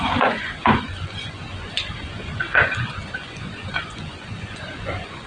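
Wooden spoon scooping cooked rice pilaf out of a non-stick pan onto a porcelain plate: soft scraping with a few short knocks of spoon on pan and plate, the clearest about half a second in and about two and a half seconds in.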